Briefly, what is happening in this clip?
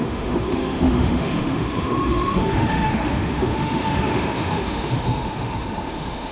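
Siemens Velaro RUS Sapsan high-speed electric train, two sets coupled, pulling out and rolling past at low speed. There is a steady rumble and hiss of wheels on rail.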